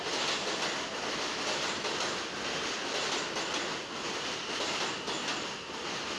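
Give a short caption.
R160A subway train arriving on an elevated track and braking to a stop: wheels clattering over rail joints, with a high steady whine that steps down and up in pitch as it slows, and wheel squeal. The noise builds quickly.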